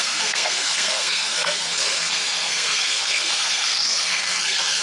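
Steady background hiss with a few short, high squeaks from baby macaques, about half a second in and again near one and a half seconds in.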